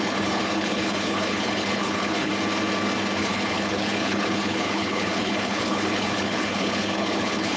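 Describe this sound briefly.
Mini metal lathe running at a steady speed with its three-jaw chuck spinning: an even motor and drive hum with several held tones.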